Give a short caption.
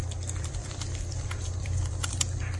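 Young squirrel suckling milk from a syringe.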